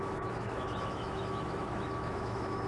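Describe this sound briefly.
A steady mechanical drone holding a constant pitch, with a few faint, short, high chirps over it.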